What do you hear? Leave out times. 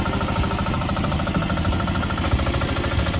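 Small single-cylinder diesel engine on a walk-behind hand tractor, running steadily with a fast, even chugging beat.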